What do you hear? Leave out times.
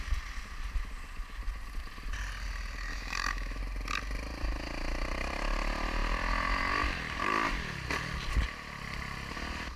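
Yamaha YZ450F four-stroke single-cylinder dirt bike engine running under way, its revs rising and falling as the bike is ridden. Heavy wind buffeting on the microphone and a few sharp knocks.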